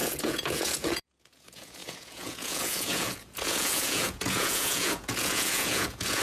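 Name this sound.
slime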